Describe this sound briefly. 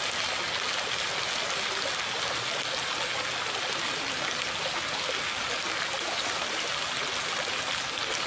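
Stream water flowing, a steady rushing babble, with occasional faint clicks.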